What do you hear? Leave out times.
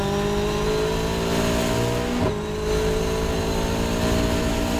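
Caterham Seven race car's tuned Ford Duratec 2.0-litre four-cylinder engine at full throttle, heard onboard.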